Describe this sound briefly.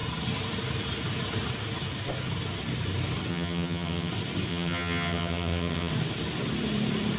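Hot oil sizzling steadily in a large wok as sticks of roti goreng susu dough deep-fry, turned with wire skimmers.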